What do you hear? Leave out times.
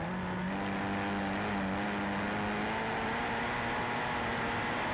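Onboard sound of a Ford Focus midget race car's four-cylinder engine running hard on a dirt oval.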